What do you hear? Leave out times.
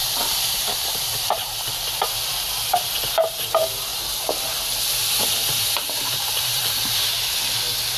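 Chopped green vegetables sizzling as they fry in an aluminium pan, with sharp knocks and scrapes of a wooden spatula stirring them against the pan.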